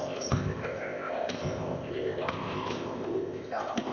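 A basketball being dribbled on a gym floor, bouncing in short repeated thuds, amid the voices of players and spectators.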